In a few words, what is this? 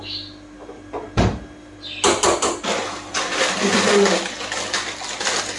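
plastic packet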